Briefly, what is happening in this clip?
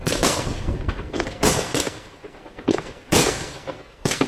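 Aerial fireworks bursting overhead.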